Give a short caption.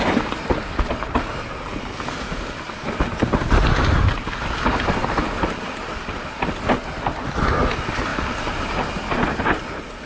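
Mountain bike rolling fast down a dirt and rock trail, heard from a camera on the bike: a steady rush of tyre and wind noise with constant rattling of the bike.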